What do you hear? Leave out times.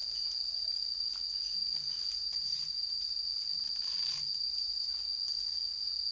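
Insect chirring, one steady, high, unbroken tone, the loudest sound throughout. Scattered light clicks and taps come from hands working at the door of a wooden bird cage.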